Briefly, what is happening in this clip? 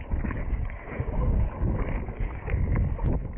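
Wind rushing over the microphone.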